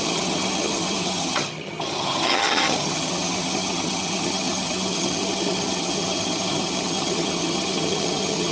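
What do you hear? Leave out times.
Small electric motors of a Märklin H0 model railway whirring steadily with a constant hum, the motor-driven 7027 turntable turning its bridge.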